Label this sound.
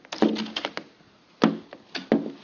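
door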